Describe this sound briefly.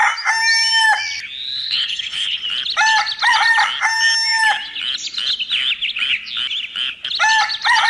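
Birds calling.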